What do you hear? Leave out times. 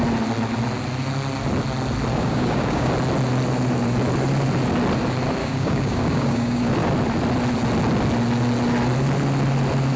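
A Tarot 680Pro hexacopter's electric motors and propellers humming steadily in flight, heard from the camera on board, the pitch wavering a little as the motors adjust. Gusty wind rushes over the microphone throughout.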